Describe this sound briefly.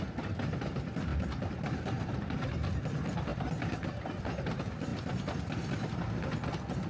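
Steam whistle of K-28 narrow-gauge locomotive 473 sounding a chord in several blasts: a long one, a short one.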